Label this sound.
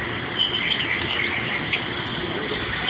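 insect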